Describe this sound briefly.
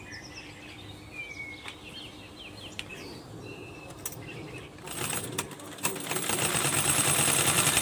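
Industrial sewing machine stitching along the edge of an EVA foam sandal sole.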